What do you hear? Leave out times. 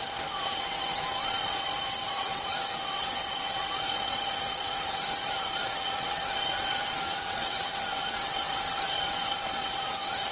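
CNC Shark router spindle whining steadily as its bit carves relief into a wooden door panel, with a fainter tone wavering up and down in pitch as the head moves through the cut.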